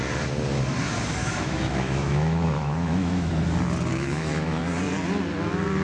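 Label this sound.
motorcycle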